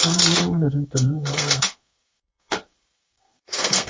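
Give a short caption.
Paintbrushes clicking and rattling against each other as they are sorted through to pick one out.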